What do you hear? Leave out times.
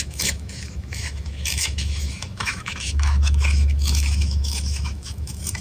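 Paper being torn by hand in many short, small rips along its edge: faint crackling tears.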